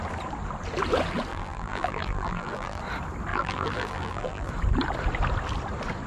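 Kayak paddling on a river: the paddle blades dip and splash in the water at an irregular pace, with a few light knocks, over a steady low rumble.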